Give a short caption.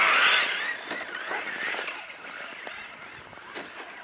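Electric 1/10-scale RC Ford F-150 Raptor truck with a VXL brushless motor driving fast over packed snow.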